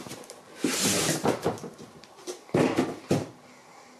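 A cardboard shipping box being unpacked by hand: a papery scrape and rustle about a second in as the inner box slides out, then two sharp knocks near the end as the boxes are set down.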